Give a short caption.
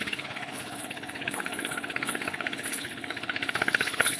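An engine running steadily with a fast, even pulse.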